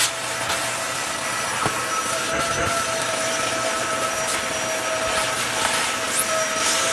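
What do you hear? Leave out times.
Handheld vacuum cleaner with a brush attachment running steadily as it is worked over a fabric bench cushion to pick up dog hair: a steady motor whine over rushing air.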